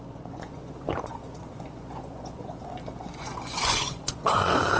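A man quietly swallowing a whisky highball, followed about four and a half seconds in by a loud, breathy exhale of satisfaction after the drink.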